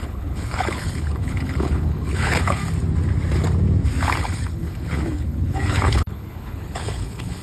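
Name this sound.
ice sloshing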